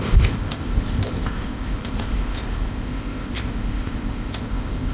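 Computer mouse clicking: sharp single clicks at irregular spacing, roughly one a second, over a faint low room hum.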